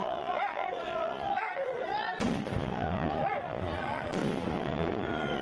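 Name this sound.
fireworks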